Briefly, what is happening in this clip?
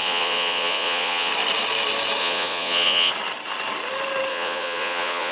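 Power tools cutting or sanding wood: a steady hissy machining noise.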